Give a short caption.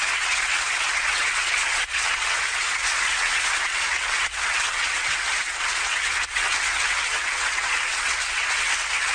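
Audience applauding steadily: a long round of applause at the close of a lecture.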